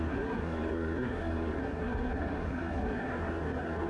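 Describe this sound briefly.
Outboard motor running steadily at speed, with the rush of the boat's wake beneath it.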